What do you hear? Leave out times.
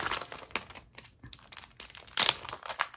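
Thin clear plastic sleeve crinkling as it is peeled off a photocard in a rigid clear card holder.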